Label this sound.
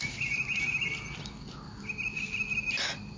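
insect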